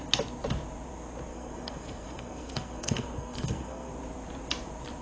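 Typing on a computer keyboard: irregular, scattered key clicks over a faint steady hum.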